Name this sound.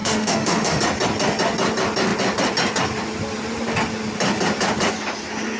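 hydraulic breaker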